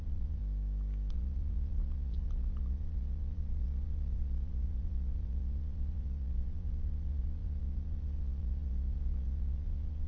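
Steady electrical mains hum: a low buzz with a ladder of even overtones, unchanging throughout. A couple of faint clicks come about one and two and a half seconds in.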